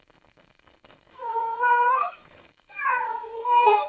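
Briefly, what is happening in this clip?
Domestic cat meowing loudly.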